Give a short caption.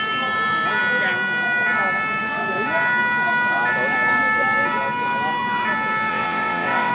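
Emergency vehicle sirens sounding.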